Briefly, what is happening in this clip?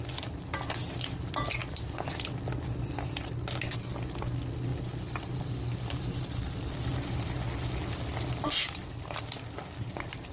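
Mussels, clams and shrimp simmering in a pan with a steady sizzle while a wooden spoon stirs them.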